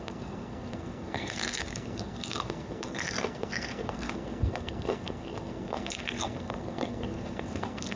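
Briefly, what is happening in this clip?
Close-up bites and chewing of a crispy breaded Wendy's chicken nugget.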